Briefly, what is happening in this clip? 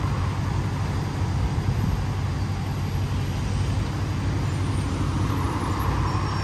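City street traffic: a steady low engine hum.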